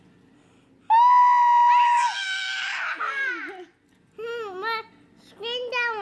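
A woman screams on request: one loud, high scream starting about a second in, held steady for about a second, then wavering and falling away before the four-second mark. Near the end come two short high vocal sounds from a young child.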